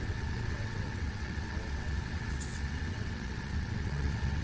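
2019 Blue Bird Vision school bus idling, a steady low rumble.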